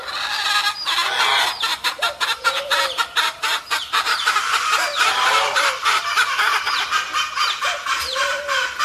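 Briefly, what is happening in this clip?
Chickens clucking, many hens at once, with short repeated calls.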